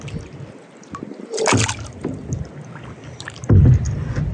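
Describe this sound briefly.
Close-by knocks and rumbling from a kayak on the water.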